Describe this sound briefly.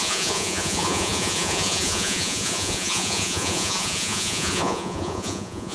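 Kitchen faucet running into the sink while hands are washed under it.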